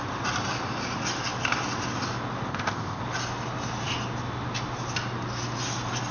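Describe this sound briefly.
Kittens scrabbling about: scattered light scratches, rustles and clicks of claws and paws, over a steady low hum.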